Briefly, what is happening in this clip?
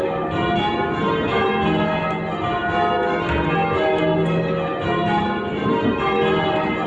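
A ring of church tower bells being rung in changes, the bells striking one after another in a steady, unbroken rhythm. The bells are heard from the ringing chamber beneath them.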